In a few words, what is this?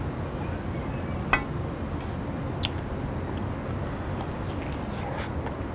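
bleep, chewing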